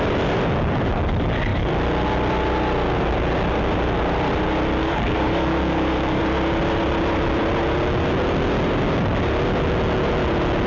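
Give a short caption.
Go-kart motor heard from the driver's seat.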